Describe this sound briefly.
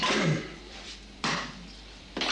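Butcher's knife working on a pork roast on a wooden block: about four separate scraping, knocking strokes of steel on wood.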